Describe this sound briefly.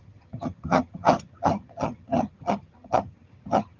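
Black ink pen drawing on paper.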